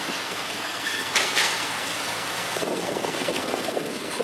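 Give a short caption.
Road traffic noise among heavy trucks.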